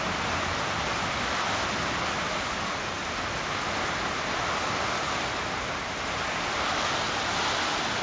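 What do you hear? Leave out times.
Heavy rain pouring onto corrugated tin roofs in a strong windstorm: a loud, steady rushing hiss that swells and eases a little.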